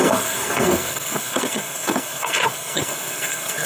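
Short, sharp clicks and taps at irregular intervals from fingers working masala stuffing into a small round tinda gourd. The loudest comes right at the start.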